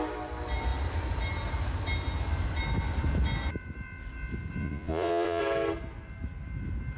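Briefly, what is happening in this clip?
Amtrak Surfliner cab car horn, a multi-tone air horn chord, sounding a series of blasts. The first few blasts come over the low rumble of a passing train. After an abrupt cut, a longer run of blasts sounds as the train approaches a grade crossing.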